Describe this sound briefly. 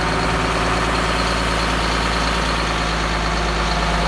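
Diesel engine of a 2007 Sterling LT8500 dump truck running at idle.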